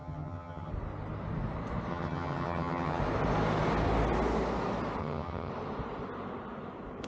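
A car driving past on the street, growing louder to a peak about four seconds in and then fading away.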